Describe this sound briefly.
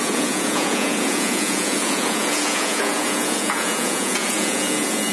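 Forging-shop machinery running: a loud, steady hiss and hum with a constant low tone, and a few faint knocks of metal.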